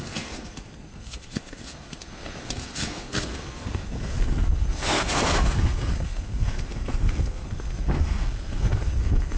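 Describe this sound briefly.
Rustling of clothing and tent fabric with small handling clicks and knocks inside an ice-fishing tent.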